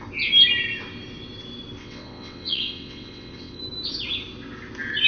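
Four short bird-like chirping calls, one to two seconds apart, the first and last loudest, over a low steady hum.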